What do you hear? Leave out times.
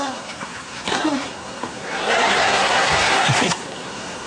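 Two tennis points on clay.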